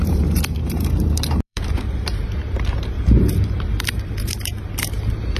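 A rhesus macaque cracking and chewing peanuts in the shell: scattered sharp clicks and crunches, with one low thump a little past halfway.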